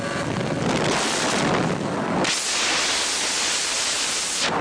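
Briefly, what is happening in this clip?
Snowmobile running at high speed, its engine largely buried under heavy wind buffeting on the microphone that swells and eases in gusts.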